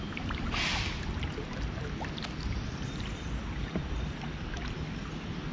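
A deer's sharp, breathy alarm snort (a blow) about half a second in, over the low lap of creek water against a kayak with faint scattered ticks.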